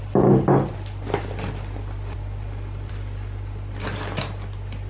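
Two clunks of dishware about half a second in and a few light clicks, then mixed salad leaves rustling as a hand drops them onto a plate, over a steady low hum.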